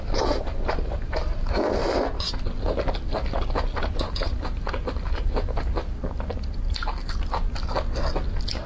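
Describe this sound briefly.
Close-up eating sounds: biting and chewing a crisp fried egg and slurping noodles, in irregular wet bursts with short pauses between them.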